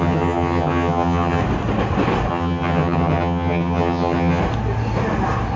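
Running noise of an electric train heard from inside the passenger car: a steady low rumble of wheels on rails, with scattered clicks from the track.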